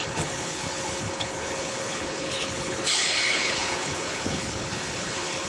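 Hydraulic power unit of a tube-cutting machine running steadily: a constant motor-and-pump drone with a steady hum tone. About three seconds in there is a brief louder burst of noise.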